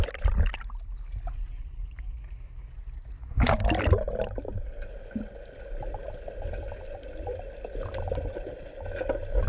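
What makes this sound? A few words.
water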